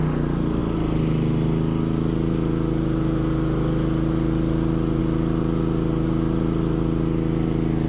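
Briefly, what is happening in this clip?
Champion 3400 dual-fuel inverter generator running on propane under the load of a 13,500 BTU RV air conditioner.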